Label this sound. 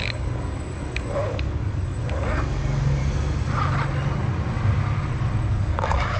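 RC crawler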